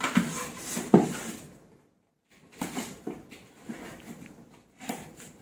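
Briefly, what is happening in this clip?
Scissors cutting plastic packing straps and slitting the tape on a cardboard box, with the box scraped and shifted between cuts. The sounds come in irregular bursts, broken by a few abrupt dead-silent gaps.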